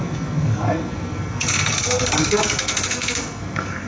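Ratchet of a calving jack clicking rapidly as its handle is cranked, about one and a half seconds in and lasting nearly two seconds. The jack is tightening the calving rope on the calf, and the tension prompts the cow to push.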